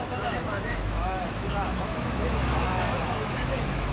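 Several people talking over the low, steady hum of a running vehicle engine, which grows stronger about half a second in.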